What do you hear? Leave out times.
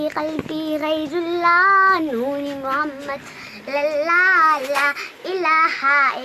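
A young girl singing solo and unaccompanied, in long held notes with a wavering pitch, broken by short pauses between phrases.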